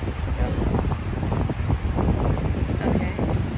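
Wind buffeting a phone's microphone outdoors, a steady low rumble, with faint voices talking underneath.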